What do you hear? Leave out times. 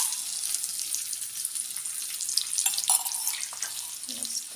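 Semolina-coated pomfret shallow-frying in oil on a flat tawa over medium heat, sizzling and crackling steadily.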